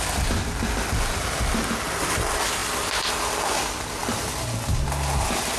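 Removable self-adhesive wallpaper being peeled off a wall: a papery ripping and crackling as the sheet pulls away, loudest in a few sharp tears around the middle.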